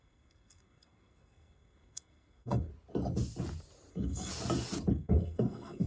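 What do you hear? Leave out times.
Metal scraping and clicking from a small backpacking canister stove being screwed onto its gas canister and having its folding pot supports opened.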